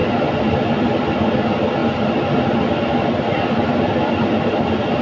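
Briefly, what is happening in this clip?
Aluminium melting furnace running with a steady, loud mechanical noise and a low hum.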